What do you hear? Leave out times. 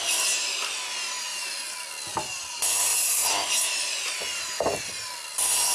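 Electric power saw cutting timber in three short runs, the blade winding down with falling pitch after each one, with a couple of sharp wooden knocks in between.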